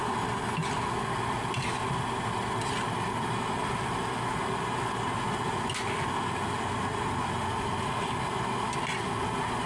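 Spatula stirring a thick sauce with vegetables in a metal pan: a steady hiss, with a handful of sharp clicks where the spatula knocks or scrapes the pan.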